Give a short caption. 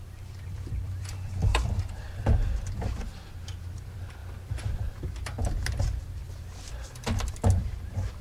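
Torque wrench and socket extension tightening a spark plug into a Honda 3.5 L V6: irregular ratchet clicks and small metal knocks.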